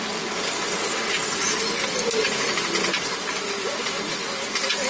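A glue brush working adhesive onto a veneered wooden lid: faint brushing with a few light clicks, the sharpest about two seconds in. Under it is a faint buzz that wanders up and down in pitch.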